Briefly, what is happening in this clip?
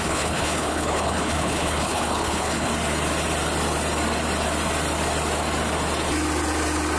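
Truck-mounted borewell drilling rig running steadily while drilling, its engine and drill machinery making a loud, continuous din.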